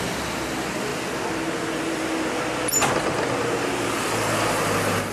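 Street traffic noise with a steady low engine hum. A single sharp click comes about three seconds in, and the noise falls away a little near the end.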